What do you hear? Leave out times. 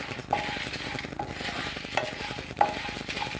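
Wooden spatula stirring whole coriander seeds and dried red chillies as they roast in a hot non-stick kadai: a steady scraping rustle of seeds across the pan, broken by frequent irregular light knocks of the spatula on the pan that ring briefly.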